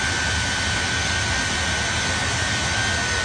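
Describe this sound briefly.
Shockwave jet truck's three jet engines running steadily, with a constant high whine over the noise and no rise or fall.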